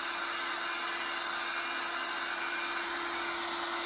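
Handheld hair dryer running steadily, blowing hot air onto the compressor at the back of a small fridge: an even rush of air with a constant hum.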